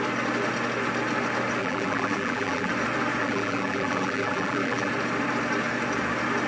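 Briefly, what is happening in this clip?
Metal lathe running steadily while a twist drill held in the tailstock bores into the spinning metal workpiece.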